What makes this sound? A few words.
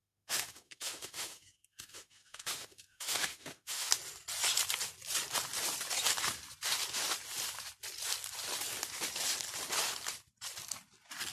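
footsteps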